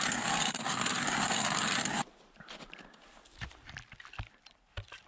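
Hand-cranked ice auger's blades cutting into lake ice: a steady, loud scraping grind that stops suddenly about two seconds in. Faint scattered knocks and clicks follow.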